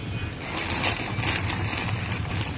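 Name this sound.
plastic bag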